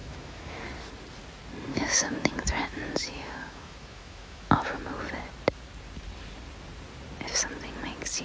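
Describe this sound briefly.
A woman whispering softly in short phrases.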